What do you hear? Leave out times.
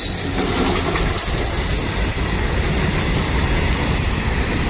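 Freight train wagons rolling past on the rails: a loud, steady rumble and rattle of wheels over the track.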